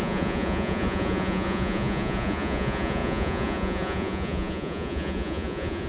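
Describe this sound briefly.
Cabin sound of a 1999 Volvo B10L bus under way: the rear-mounted six-cylinder diesel drones steadily with road and body rumble.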